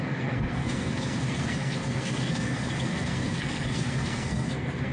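Kitchen faucet running steadily into a sink.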